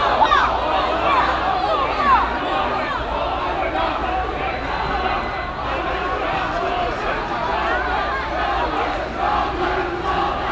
中正一分局, Taipei City - ' Passing ' protests
A lot of students and people in front of the police station to protest police unconstitutional, Traffic Sound, Students and people hands in the air and surrounded by riot police, Protest against police chief
Taipei City, Taiwan